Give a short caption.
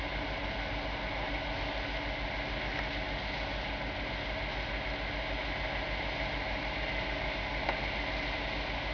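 Steady engine drone from fire engines running at a fire, their motors and pumps working.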